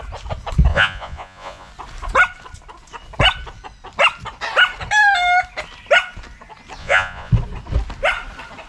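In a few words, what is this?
dog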